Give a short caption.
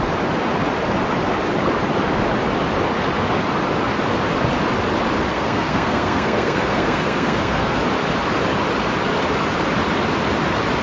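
Small high-mountain stream's water rushing in a loud, steady wash.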